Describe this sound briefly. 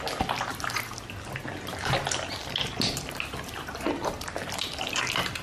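A large mass of glossy, clear-based slime being squeezed and kneaded by hands. It makes irregular wet squelches and pops that sound as if it were all liquid.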